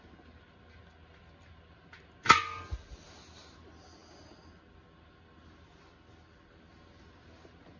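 A single sharp pop about two seconds in as a hot-glued pulling tab snaps free of the metal fuel tank under a paintless-dent-repair puller, the tank ringing briefly. Two softer knocks follow.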